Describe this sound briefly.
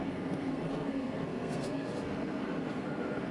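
Tatra T3S tram running on street track, heard from the driver's cab: a steady rolling rumble with the traction motors' whine.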